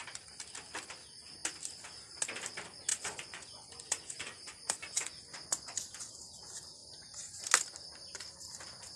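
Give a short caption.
A kitchen knife peeling and cutting cassava root, many sharp scraping clicks, over a steady high chorus of night insects.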